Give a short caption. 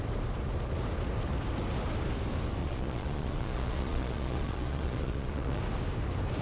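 Steady wind rumble over the microphone of a camera on a moving car, mixed with the car's road noise.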